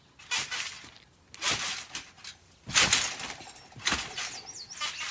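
Bounces on a backyard trampoline: four short, noisy thumps of the mat and springs about a second apart, the loudest a little past two and a half seconds in, as the jumper goes up into a flip.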